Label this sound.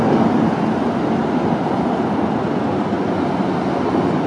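tram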